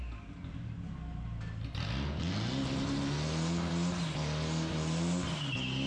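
Mitsubishi Mighty Max pickup's engine revving hard, rising and falling several times, with a tire squeal starting near the end as the rear wheels spin in a burnout.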